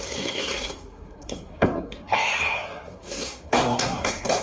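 A person slurping a milky drink straight from a bowl in two noisy draws, followed near the end by a quick run of sharp taps.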